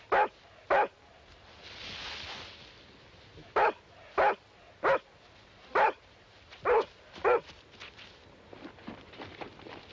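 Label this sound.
dog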